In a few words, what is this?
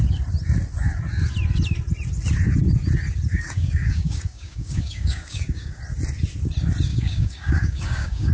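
birds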